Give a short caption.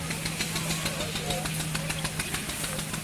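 A machine runs with a steady low drone and fast ticking.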